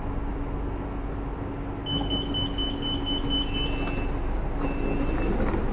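BTS Skytrain train pulling in alongside the elevated platform, its running noise rising slowly over a steady low hum. From about one and a half seconds in, a thin high-pitched whine comes in short stretches as the train slows to a stop.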